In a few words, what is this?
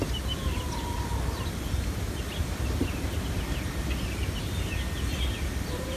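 chicken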